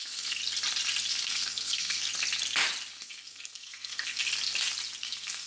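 Steam-cooked lamb leg sizzling as it fries in hot oil in a pan, with one sharp knock about three seconds in.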